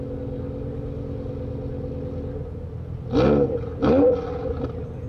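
The BMW M6's 5.0-litre V10, G-Power tuned and breathing through a KKS exhaust, idles steadily. Twice in quick succession, about three and a half seconds in, it is blipped in short sharp revs that rise and fall, then it settles back to idle.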